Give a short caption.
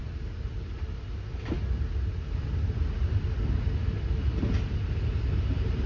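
Passenger train running along the track.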